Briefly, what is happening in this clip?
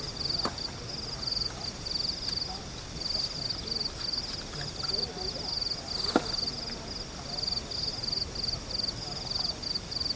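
Crickets chirping in a steady run of short pulsed trills. Two sharp clicks cut through.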